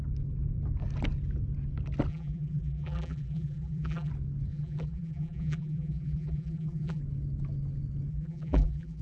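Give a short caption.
Steady low hum of a bass boat's bow-mounted electric trolling motor, with irregular knocks and slaps of small waves against the hull.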